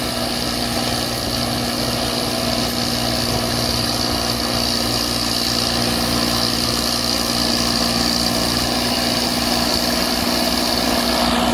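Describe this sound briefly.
New Holland 8080 combine harvester's diesel engine running steadily with its harvesting machinery turning as it drives through deep paddy mud.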